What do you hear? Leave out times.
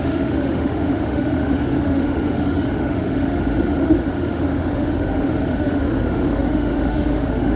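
Iveco Crossway LE Euro 6 diesel bus idling at a stop, its engine running steadily.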